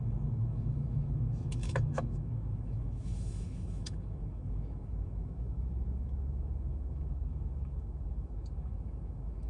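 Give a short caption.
Low steady rumble of a car idling while stopped, heard from inside the cabin.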